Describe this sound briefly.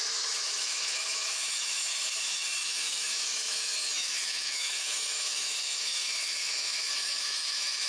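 Angle grinder switched on and cutting into the high-carbon steel of an old metalworking file held in a vise: a loud, steady high whine over a harsh grinding hiss as the disc bites the steel.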